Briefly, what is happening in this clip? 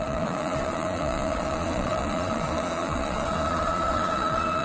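Metal-turning centre lathe running at about 2000 rpm with a steady whine, its tool taking a slow, light finishing cut along a spinning brass bar.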